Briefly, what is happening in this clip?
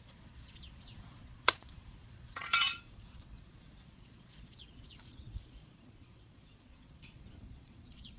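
A steady low hum.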